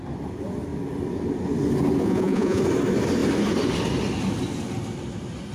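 Pakistan Railways PHA-20 diesel-electric locomotive running light and passing close by at speed. Its engine and wheels on the rails grow louder, peak about one and a half to three and a half seconds in, then fade as it goes away.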